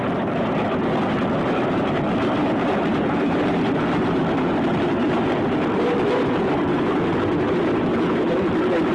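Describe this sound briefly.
Steam traction engines driving past close by, a loud, steady mechanical running noise from engines and wheels on grass.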